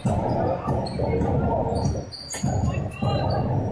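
Sounds of an indoor ball game echoing in a hall: a ball bouncing in repeated sharp knocks, short high squeaks, and indistinct voices.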